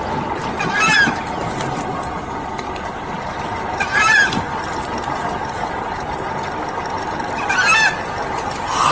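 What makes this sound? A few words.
bird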